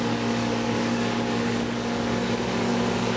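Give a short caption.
A tow boat's engine running steadily at speed, one even drone, over the rush of water and wind.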